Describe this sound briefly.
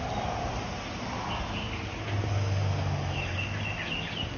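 Background ambience of small birds chirping, over a low steady hum.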